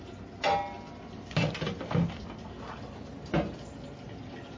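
Sheet-metal inverter cover clanking as it is lifted off and laid aside: four knocks, the first with a short metallic ring, over a steady hiss.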